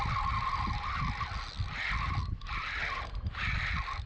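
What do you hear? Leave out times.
Spinning reel (Shimano Sahara 2500) being cranked to bring in a hooked fish.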